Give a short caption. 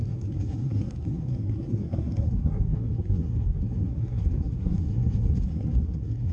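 Steady low rumble of wind buffeting a bike-mounted action camera's microphone, mixed with the bicycle's tyre and rolling noise as it rides, with scattered small clicks and rattles.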